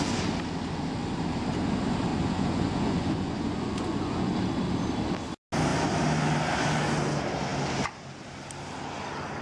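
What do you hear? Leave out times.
Tatra trams running along a street track among passing cars.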